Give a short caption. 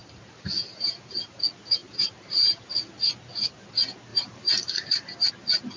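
Paintbrush working paint onto a model aircraft.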